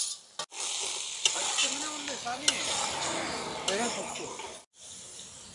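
Steady sizzling of food cooking in a metal pot, with a few light spoon clicks; it starts abruptly about half a second in and cuts off about four and a half seconds in.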